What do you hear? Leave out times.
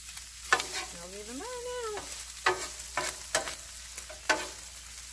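Two metal spatulas scraping and clacking against a hot flat-top griddle as ground beef with peppers and onions is stirred and chopped, over a steady sizzle of the frying meat.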